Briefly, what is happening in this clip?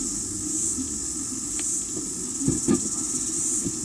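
A steady, high-pitched, slightly pulsing chirring of insects, typical of crickets, over a low rumble.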